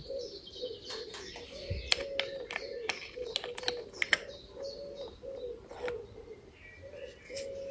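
Light metallic clicks and taps as the parts of a small machined model boxer engine are handled, bunched in the first half, over a faint low warbling sound.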